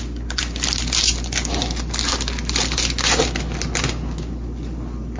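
Crinkling and rustling of trading cards and their packaging being handled, a quick run of short crackles that dies down after about four seconds.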